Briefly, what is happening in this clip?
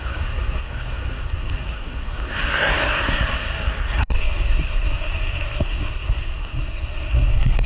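Swimming-pool water splashing and sloshing.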